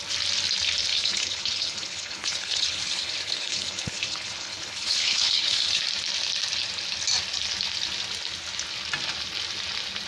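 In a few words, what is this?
deep frying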